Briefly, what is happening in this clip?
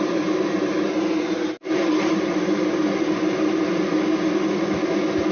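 Steady hum and hiss of kitchen background noise with a low droning tone while a potato and cauliflower curry cooks in a kadai.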